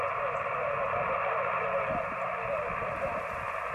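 Steady band-limited static hiss from an Icom IC-706 HF transceiver's speaker while receiving on 20 meters, with a weak, garbled voice signal faintly mixed into the noise.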